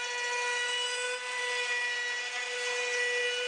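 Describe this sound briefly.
Table-mounted wood router running at a steady high-pitched whine while a small wooden block is fed across the bit.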